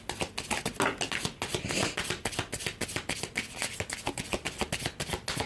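A deck of oracle cards being shuffled by hand: a steady run of quick, light card clicks, several a second.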